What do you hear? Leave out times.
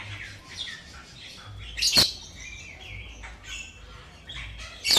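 African grey parrot calling.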